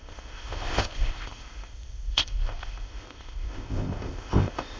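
Irregular knocks and rustles of spinning tackle being worked in an inflatable boat, with one sharp click about two and a half seconds in.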